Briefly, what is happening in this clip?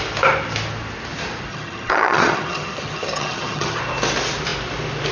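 Hard PVC pipe rollers and wooden frame pieces knocking and clattering as they are handled and fitted together, about fifteen irregular knocks.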